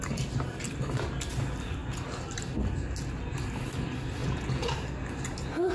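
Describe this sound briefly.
A person chewing and eating close to the microphone, with scattered small clicks and crunches.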